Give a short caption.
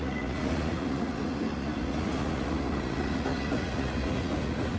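Freight cars of a manifest train rolling past at speed, a steady rumble with the wheels clacking over the rails.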